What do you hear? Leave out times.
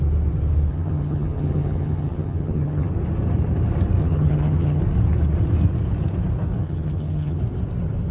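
Tunnel car wash heard from inside the car: a steady low rumble under the hiss of water and soap spraying over the body.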